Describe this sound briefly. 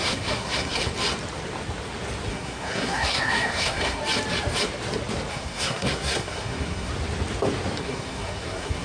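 A hand saw cutting through a bamboo pole in bouts of quick back-and-forth strokes, with pauses between the bouts.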